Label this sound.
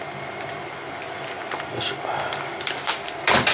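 tableware handling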